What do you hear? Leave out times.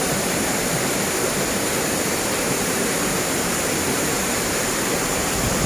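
A river rushing steadily, an even wash of water noise.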